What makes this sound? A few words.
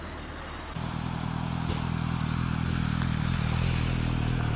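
motorcycle engine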